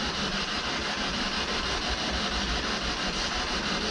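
Steady hiss of radio static from a spirit-box style device scanning radio frequencies.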